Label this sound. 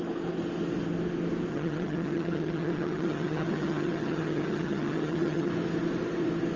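machine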